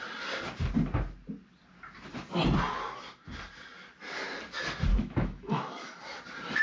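Heavy panting and wheezing breaths from a man doing fast chest-to-floor burpees, with a low thud about every two seconds as he drops and lands. Near the end a workout interval timer beeps.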